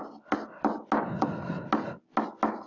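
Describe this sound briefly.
A stylus clicking and scratching on a pen tablet's writing surface as short figures are written out by hand.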